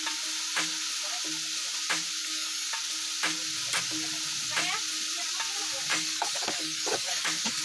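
Onion and tomato masala sizzling in hot oil in a blackened wok, with a spatula scraping and tapping against the pan as it is stirred. The taps come more often near the end.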